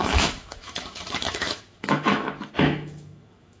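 A deck of oracle cards being shuffled by hand: a rapid flutter of cards in the first second that trails off, then two sharp slaps of the deck.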